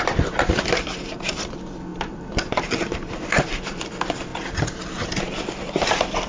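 Cardboard window box of a two-pack of carded action figures being handled and opened: scattered rustles, crinkles and clicks of cardboard and plastic packaging, with a sharper click about three and a half seconds in.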